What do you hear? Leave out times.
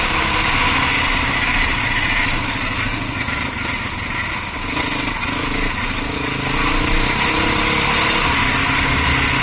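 Enduro motorcycle engine running under way on a gravel track, with wind noise on the helmet-mounted microphone.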